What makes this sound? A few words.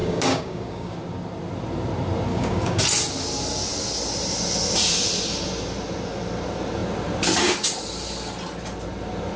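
train interior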